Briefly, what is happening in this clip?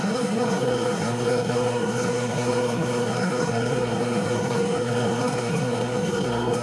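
Power tools working wood.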